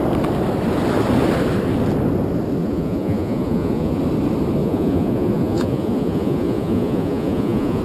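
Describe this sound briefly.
Ocean surf breaking and washing over the shallows in a steady rush, swelling louder a few times as waves come in.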